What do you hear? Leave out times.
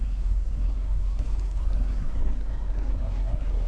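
Truck engine and tyres on a gravel road rumbling low and steady, heard from inside the cab.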